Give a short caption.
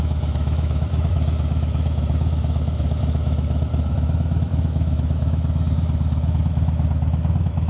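2009 Harley-Davidson Softail Custom's Twin Cam 96B V-twin idling steadily through aftermarket Rush mufflers.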